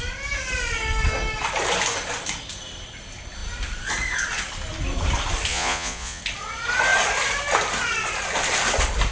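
Wet clothes being wrung and dunked in plastic buckets of water, with splashing and sloshing. Over it come a few drawn-out, wavering vocal notes: one about half a second in, a short one near the middle, and a longer one later on.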